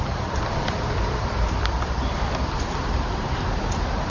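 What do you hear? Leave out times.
Street traffic noise: passing cars make a steady, even rumble, with a few faint ticks on top.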